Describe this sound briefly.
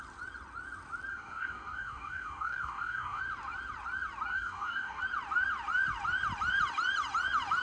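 Police sirens of a motorcade escort passing.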